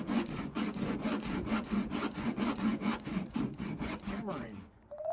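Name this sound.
hand saw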